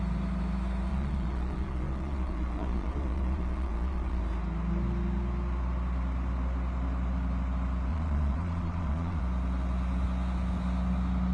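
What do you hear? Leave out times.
Truck-mounted boat crane's engine running steadily under load, driving the hydraulics as the crane hoists a small fishing boat out of the water.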